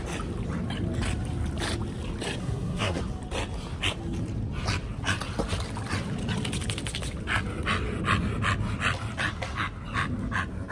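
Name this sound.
dog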